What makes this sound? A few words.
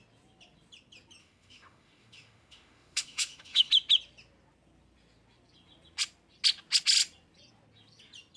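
bulbul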